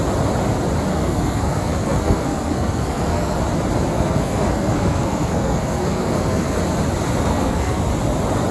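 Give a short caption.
Tall, fast mountain waterfall plunging onto rocks.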